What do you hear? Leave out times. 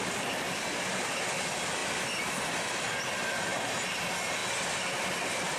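Empty coal hopper cars of a CSX freight train rolling past: a steady, loud noise of steel wheels on rail, with faint thin high-pitched tones from the wheels.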